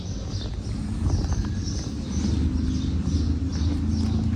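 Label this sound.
cat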